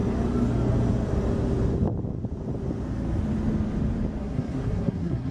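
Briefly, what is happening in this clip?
Wind buffeting the microphone over a steady, low, pitched machinery hum aboard a ship.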